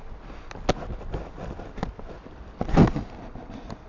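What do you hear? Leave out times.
Irregular knocks, clicks and rustling.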